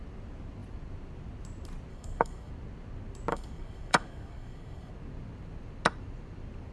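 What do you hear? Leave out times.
Sharp single clicks, about seven at irregular intervals, from moves being played in an online bullet chess game, over a faint steady room background.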